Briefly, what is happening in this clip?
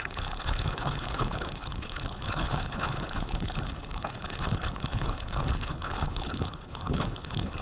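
Bicycle ridden along a rough track through tall dry grass: a steady rustling noise with scattered clicks and rattles from the bike.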